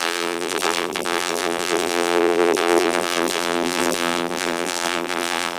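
Drum kit played with bare hands in an experimental way: a dense patter of light finger taps and scrapes on the drumheads and cymbals, with a single held tone running through most of it that wavers about two and a half seconds in.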